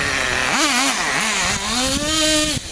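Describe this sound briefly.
Small two-stroke engine of a radio-controlled combustion car, revving up and down repeatedly in quick rising and falling glides as the car is driven.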